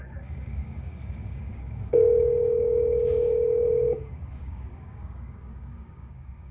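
Telephone ringback tone heard over the phone line: a single steady ring lasting about two seconds, starting about two seconds in, as the call is transferred to another representative. A low hum from the open line runs underneath.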